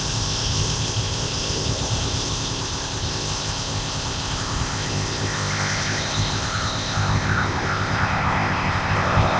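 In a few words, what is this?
road traffic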